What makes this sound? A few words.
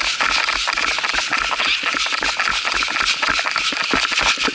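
airsoft gun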